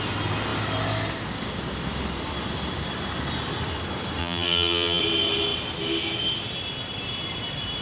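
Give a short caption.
Busy city road traffic: motor vehicles running past in a steady noise.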